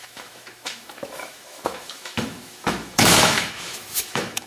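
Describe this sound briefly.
Scattered knocks, taps and rustles of someone moving about and handling things.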